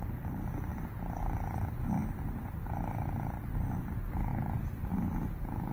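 Siberian kitten purring softly, in an even rhythm of swells about one every three-quarters of a second.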